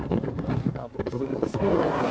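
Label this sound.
stream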